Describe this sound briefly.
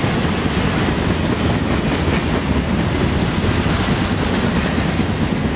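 Freight cars of a long mixed freight train rolling past: a steady rumble of steel wheels on rail with the clickety-clack of the wheels.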